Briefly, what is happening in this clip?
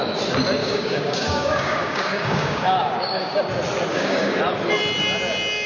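Basketball bouncing on a hard court, with short high squeaks and indistinct voices in a large, echoing hall.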